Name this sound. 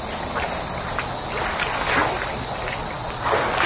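insects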